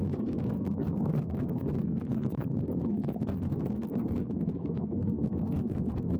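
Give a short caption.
Steady low underwater rumble and hiss of air bubbling from surface-fed diving helmets.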